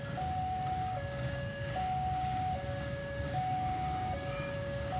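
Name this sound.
train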